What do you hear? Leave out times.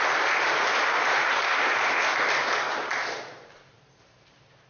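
Audience applauding.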